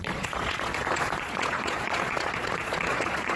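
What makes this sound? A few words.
applause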